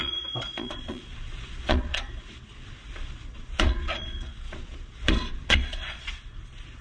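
Several separate metallic knocks and clinks, a few with a short high ring, from tools and rear drum-brake parts being handled.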